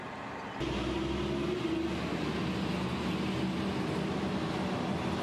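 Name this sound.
traffic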